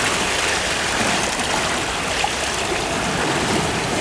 Rostrevor, UK - Carlingford Lough Tide After the Harvest Super Moon
Recorded with a pair of DPA 4060s and a Marantz PMD661.
Rostrevor, Newry, UK